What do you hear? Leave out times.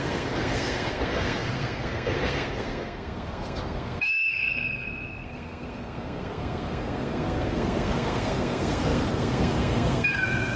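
Train rumble and wheel clatter as E131 series cars, hauled by an EF64 electric locomotive, roll past on the rails.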